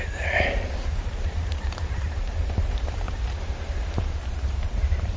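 Footsteps through dry leaf litter on a forest floor, with scattered faint crackles of leaves and twigs, over a low steady rumble on the microphone.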